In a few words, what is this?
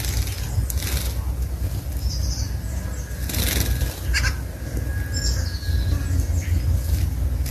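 bird wings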